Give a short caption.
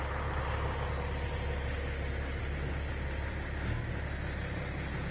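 Freightliner semi tractor's diesel engine idling steadily, heard close up beside the truck.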